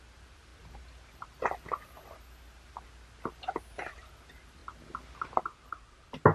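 Cardboard tea packets being handled and set down: a scatter of soft taps and small clicks, the loudest a knock near the end.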